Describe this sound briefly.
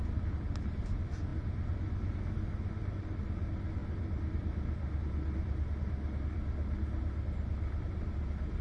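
Steady low rumble of an InterCity passenger coach running at speed, heard from inside the carriage: wheel and track noise carried through the body of the coach.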